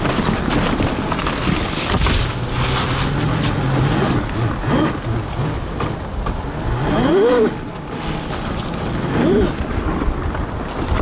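Kawasaki KX85 converted to a 72 V electric motor, ridden off-road: wind rushes over the in-ear microphones and knocks come from the rough ground. Twice in the second half the motor's whine rises in pitch as the throttle opens.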